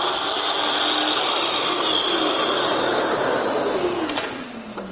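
Festool Kapex KS 60 sliding compound mitre saw running and crosscutting a length of timber moulding in two. About four seconds in the motor is released and winds down with a falling whine.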